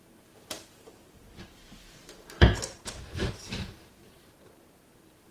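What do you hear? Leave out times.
Argus monitor lizard knocking and scraping against a bathtub while it handles a hamster in its jaws.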